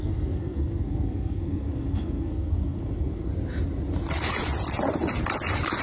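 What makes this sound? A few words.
packaging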